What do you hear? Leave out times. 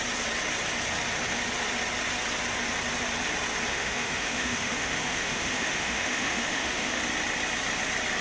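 Band sawmill running steadily, an even machine noise that neither rises nor falls.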